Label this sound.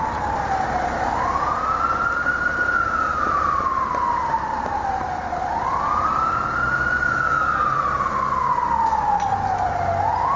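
siren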